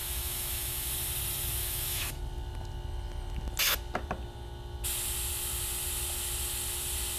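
Airbrush spraying paint: a steady hiss of air that breaks off a little after two seconds and resumes about five seconds in. In the gap there is one short, loud burst.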